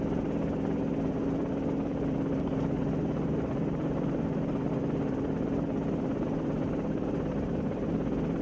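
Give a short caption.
Steady motor hum that holds one pitch throughout, with no change in speed or load.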